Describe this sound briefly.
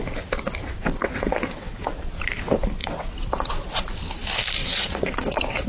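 Close-miked eating of a small strawberry ice cream cone: irregular bites and crisp crunches of the wafer cone with wet chewing in between, a few crunches louder than the rest.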